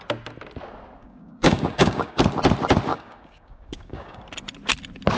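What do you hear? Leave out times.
Semi-automatic pistol shots fired in quick strings of several shots each.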